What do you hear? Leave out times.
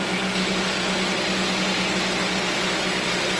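Small gasoline engine of a Woodland Mills bandsaw mill running steadily under load as the band blade cuts a board from a log.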